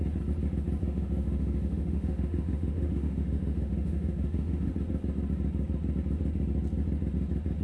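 Sport motorcycle engine idling steadily on its rear paddock stand, with a fast, even low pulse and no revving.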